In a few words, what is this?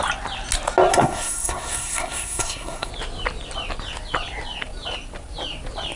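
chick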